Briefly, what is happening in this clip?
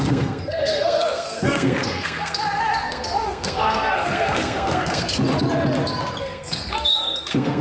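Basketball game on a wooden court: a basketball bouncing amid crowd voices.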